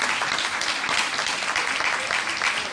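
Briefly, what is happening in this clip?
Audience applauding: many hands clapping steadily throughout.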